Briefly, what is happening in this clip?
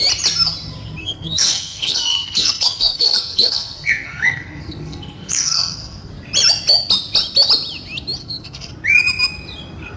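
Oriental magpie-robin singing: quick runs of varied whistles and chirps with sweeping notes, broken by short pauses between phrases.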